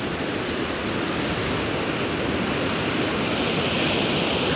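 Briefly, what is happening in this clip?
Large ocean waves breaking on the shore.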